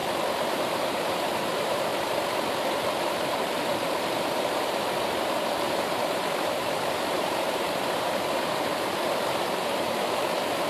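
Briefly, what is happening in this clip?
Steady rushing of a mountain river's flowing water, an even noise that holds at the same level throughout.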